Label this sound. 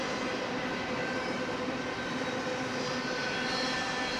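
freight train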